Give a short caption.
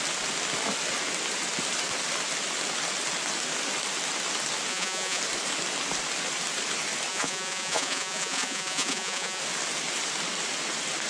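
Steady rain falling on the forest canopy and leaf litter, with scattered drops ticking.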